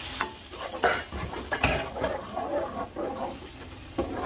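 Seasoning sauce poured into a hot frying pan of garlic and leek, bubbling and spattering irregularly, with a few sharp clicks of a utensil against the pan.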